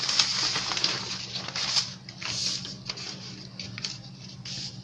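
Paper rustling and sliding as cut-out paper pattern pieces are handled and moved over a large sheet of pattern paper, loudest in the first two seconds and then quieter, with a faint steady low hum underneath.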